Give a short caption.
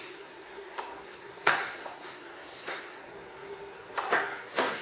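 Table tennis rallies.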